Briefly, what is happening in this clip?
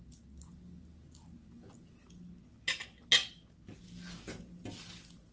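Soft chewing.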